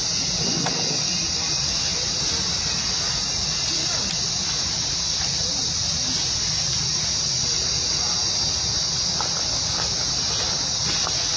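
Steady high-pitched insect chorus droning without a break, with a few faint sharp clicks.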